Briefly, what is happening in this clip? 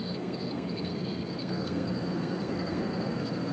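Outdoor ambience: an even rushing noise with a steady low hum beneath, and rapid, high-pitched chirping repeating throughout.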